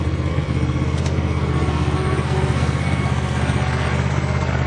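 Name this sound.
lawn mower engine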